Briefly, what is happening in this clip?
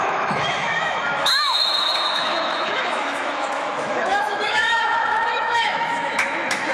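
Indoor basketball game sounds echoing in a gym: a ball bouncing on the hardwood court, sneakers squeaking in short gliding squeals, and players and spectators calling out.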